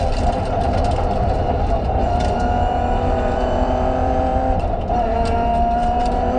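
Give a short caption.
BMW 325 Group A rally car's straight-six engine driven hard, heard from inside the cabin: the revs climb and drop again and again through gear changes and lifts for corners, over a heavy low drone, with occasional sharp knocks.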